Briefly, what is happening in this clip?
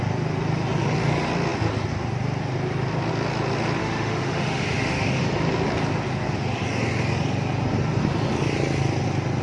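Steady low rumble of wheels rolling on an asphalt street, with motorcycle and car traffic passing.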